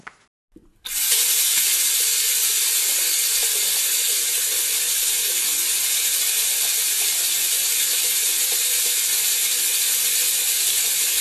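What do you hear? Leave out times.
Kitchen tap running water into a frying pan in a stainless steel sink.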